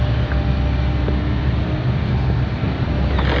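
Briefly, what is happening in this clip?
Takeuchi TB2150 excavator's diesel engine running steadily under load while it digs.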